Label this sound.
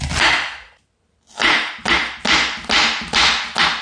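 knife chopping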